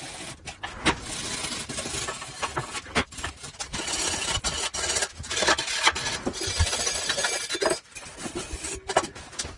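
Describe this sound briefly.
Steel frame tubes being handled and fitted, with irregular rubbing, scraping and light knocks.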